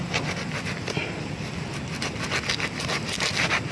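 A knife cutting and prying open a ripe jackfruit through its thick, knobbly rind and fibrous flesh, with a quick run of clicks and scrapes from about two and a half seconds in as the fruit splits apart.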